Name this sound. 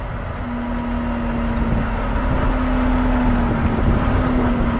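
truck engine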